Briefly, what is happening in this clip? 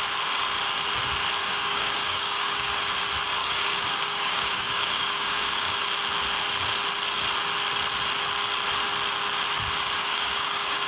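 Biax electric power scraper running steadily with a constant buzz, its blade scraping the cast-iron way of a boring mill saddle, with small irregular knocks from the strokes. The ways are being step scraped to take metal off one end and bring the surface into plane.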